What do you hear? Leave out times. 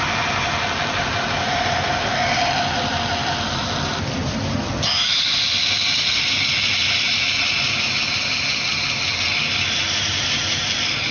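Kaiten wet grinder running: its 36-inch carborundum wheel turning at about 400 RPM in water, a steady mechanical whir and hiss.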